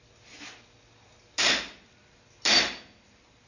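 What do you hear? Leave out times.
Blacksmith's hammer forging a red-hot iron bar on an anvil: one light tap.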